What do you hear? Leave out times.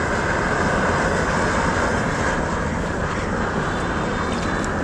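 Gas torch burning with a steady roar, the kind used to heat and lay torch-on bitumen (Izogam) roofing membrane.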